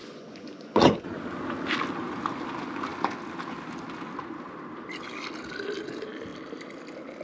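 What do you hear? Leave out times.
Liquid being poured and splashing.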